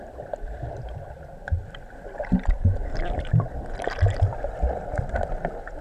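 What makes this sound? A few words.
underwater water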